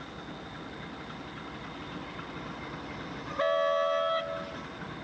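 Norfolk Southern diesel freight locomotive approaching with a steady rumble, sounding one short blast of its multi-chime air horn a little past halfway through.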